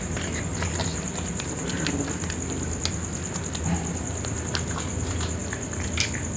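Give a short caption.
Cats crunching dry kibble close up: a run of small, irregular crunches and clicks as they chew and pick pellets off a board.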